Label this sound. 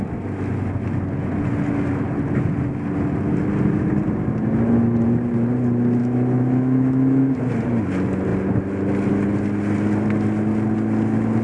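car engine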